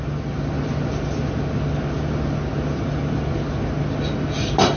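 Steady low hum of the room, with two sharp knocks close together near the end, the first the louder.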